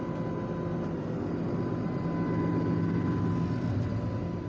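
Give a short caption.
Tractor running steadily from inside the cab while its hydraulics power the trailer's cover open, with a steady whine.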